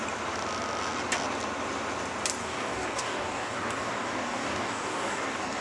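Diesel engine of heavy earth-moving machinery running steadily while a backhoe loader works stuck in deep mud, with a couple of brief clicks.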